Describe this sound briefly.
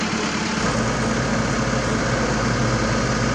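Diesel engines of a Sany SY75C mini excavator and a Mitsubishi Fuso Canter self-loader truck idling steadily.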